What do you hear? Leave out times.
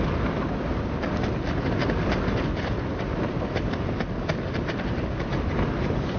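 Strong wind buffeting a tent, heard from inside: a continuous roar with rapid flapping and rattling of the tent fabric, swelling a little with the gusts.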